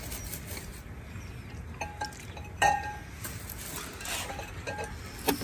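Chicken eggs clinking against a glass bowl as they are set into it: a few light knocks with a short glassy ring, the sharpest about two and a half seconds in.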